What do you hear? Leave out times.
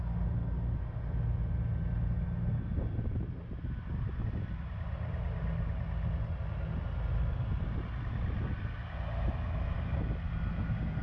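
Diesel engines of semi trucks running as big rigs roll slowly past one after another, the engine note shifting as each truck comes and goes.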